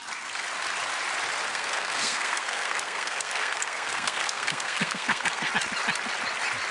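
Studio audience and judges applauding a stand-up comedian's line, the clapping starting suddenly and holding steady.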